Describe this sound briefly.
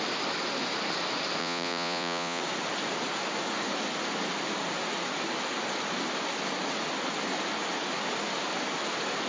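Heavy tropical rain pouring steadily onto palm fronds and broad leaves, a dense, even hiss of drops with no letup.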